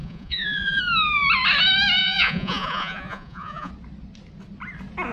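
Puppy whining: a high, drawn-out cry that falls in pitch for about a second, then wavers and breaks into a rougher squeal. A few short, fainter whimpers follow near the end.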